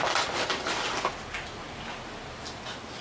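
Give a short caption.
Crunching of Lay's potato chips being chewed.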